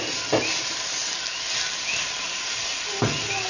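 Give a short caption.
Raw ground beef sizzling in hot coconut oil in a pot while it is broken up and stirred with a slotted spatula. The spatula knocks sharply against the pot a few times.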